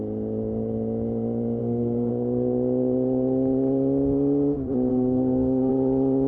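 Suzuki GSX-R750's inline-four running through an Akrapovic exhaust pipe and Spark silencer, pulling under throttle with the pitch climbing slowly and getting louder. About four and a half seconds in there is a quick upshift, where the sound dips briefly and the pitch drops, and then it keeps pulling.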